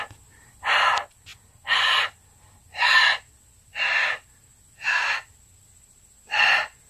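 A person breathing heavily close to the microphone: eight loud, breathy breaths about one a second, with a slightly longer pause before the last two.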